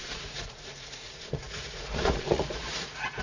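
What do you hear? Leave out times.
Packaging being handled.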